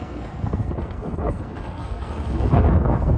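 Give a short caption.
Wind buffeting the camera microphone of a skier moving fast downhill, mixed with skis sliding over packed snow.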